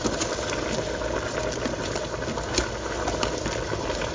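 Seasoned broth bubbling at a boil in a pot of rice and salmon, a steady hiss with small pops and crackles and one sharper click a little under three seconds in.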